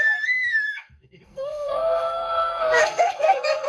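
Excited children's voices reacting to a surprise: a very high-pitched scream that cuts off about a second in, then after a short pause a long drawn-out cry, breaking into bursts of laughter near the end.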